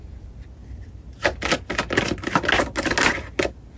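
Tarot cards being handled as a card is drawn off the deck: a quick run of about a dozen sharp card clicks and snaps lasting about two seconds, starting about one and a half seconds in, with the loudest snap near the end.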